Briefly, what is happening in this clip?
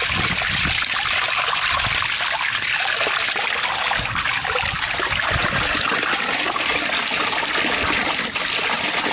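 Water pouring from a plastic pipe tap into a stainless steel basin in a steady stream.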